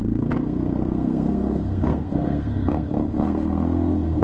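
Benelli TNT 125's single-cylinder 125 cc engine running as the bike is ridden slowly, heard from an onboard camera; the engine note drops about two seconds in. A few light knocks are heard along the way.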